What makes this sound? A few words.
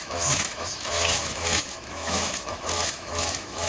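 string trimmer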